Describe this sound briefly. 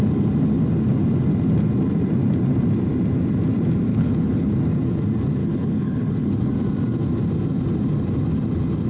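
Cabin noise inside a Boeing 767-300 rolling out on the runway just after landing.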